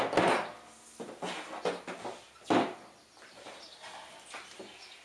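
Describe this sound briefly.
Jump-lead clamps and cables being handled and clipped on at a ride-on mower's battery: a series of sharp metal clicks and clatters.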